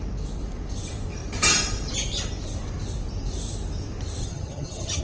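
Common myna calling: short high chirps and whistles scattered through, with one louder call about one and a half seconds in.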